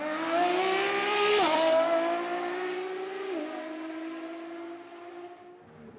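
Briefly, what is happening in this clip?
Ferrari FXX K test mule's V12 under hard acceleration: the revs climb and drop sharply at each quick upshift, fade as the car pulls away.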